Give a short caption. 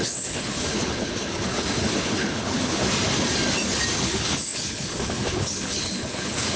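Freight train rolling past close by: steel wheels running on the rails, with short high-pitched flange squeals coming and going.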